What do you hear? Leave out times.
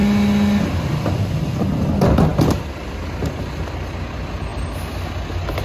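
Rear-loader garbage truck (Kenworth with a Leach 2R-III body) at work.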